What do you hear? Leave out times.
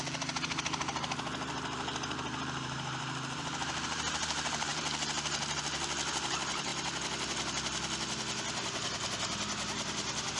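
Light two-bladed helicopter running, its rotor beating in a rapid steady chop.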